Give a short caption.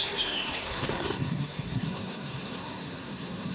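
Mallards and ducklings on a pond.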